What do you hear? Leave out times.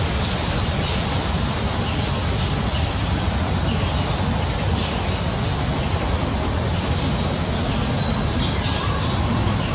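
A steady, high-pitched insect chorus.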